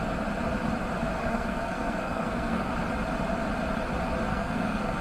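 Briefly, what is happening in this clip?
Stainless-steel electric gooseneck kettle heating water.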